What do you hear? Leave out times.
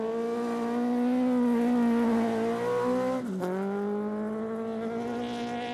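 Rally car engine revving hard as the car is driven at speed, its pitch climbing and dropping back again and again through gear changes and lifts.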